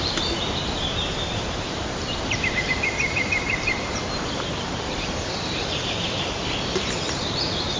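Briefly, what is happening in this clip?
Woodland birds singing: scattered high chirps and quick trills over a steady background hiss.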